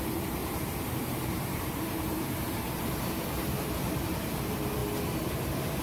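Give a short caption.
Sugar mill machinery running: a steady, dense mechanical din with a few faint constant hums through it.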